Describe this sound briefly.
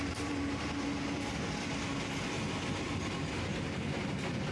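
Diesel-hauled passenger train passing close by.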